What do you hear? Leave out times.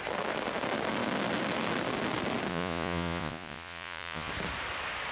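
Starmine fireworks barrage.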